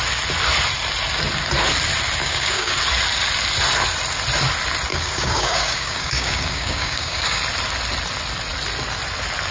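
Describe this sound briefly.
Chicken, potatoes and fried banana flower sizzling in a wok, stirred and turned with a metal spoon that clicks against the pan now and then.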